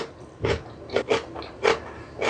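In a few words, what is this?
chewing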